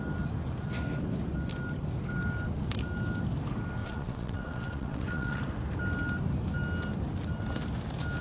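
A vehicle's reversing alarm beeping on one steady pitch about twice a second, over a continuous low rumble, with a few faint clicks.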